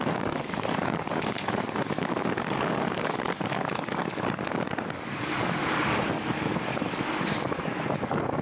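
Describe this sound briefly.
Wind buffeting the microphone of a handlebar-mounted camera on a moving bicycle, a steady rushing noise with rapid flutter.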